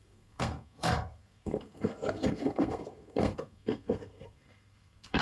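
A cardboard phone box and its molded packaging insert being handled, with irregular scrapes, knocks and rustles as the insert tray is lifted out. The loudest knocks come about a second in and just before the end.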